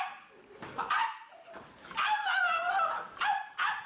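Repeated barking and yelping: short, sharp barks every half second to a second, with a longer wavering yelp about two seconds in.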